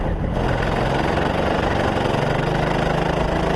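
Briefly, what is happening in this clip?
Racing kart engine heard onboard at full throttle.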